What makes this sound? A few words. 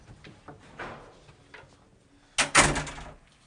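door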